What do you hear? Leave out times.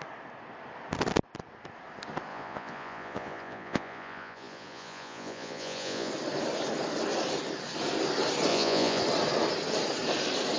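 Semi truck burning.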